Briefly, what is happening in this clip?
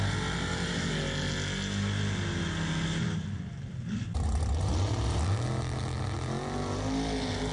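Engines of off-road vehicles revving hard and accelerating down a dirt drag strip, the pitch climbing and falling with the throttle.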